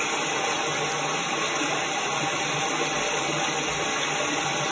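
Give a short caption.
Recording of a babbling brook.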